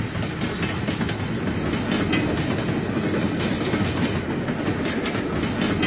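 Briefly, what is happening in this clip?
Electric model diesel locomotives running on plastic track: a steady rattle of wheels and motors with many rapid clicks over the track joints.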